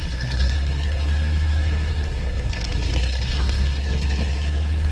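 Engine of a small open-top vehicle running steadily as it drives along, a deep even hum that dips briefly about halfway through.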